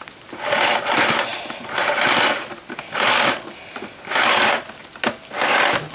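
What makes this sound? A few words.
vacuum cord reel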